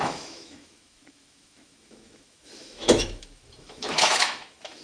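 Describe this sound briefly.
An interior door's knob rattled and turned and the door worked open, in a series of short clicks and knocks.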